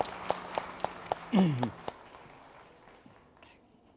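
A few scattered hand claps, sharp and separate at about four a second, die away after a second and a half into quiet room sound. A single short word is spoken midway.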